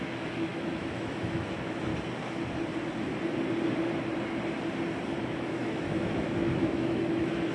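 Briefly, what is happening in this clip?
Boeing 787 airliner's twin jet engines running at low taxi thrust.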